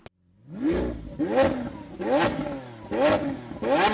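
A car engine revved in repeated blips, about five, each rising in pitch and dropping back. They start about half a second in, right after a short click.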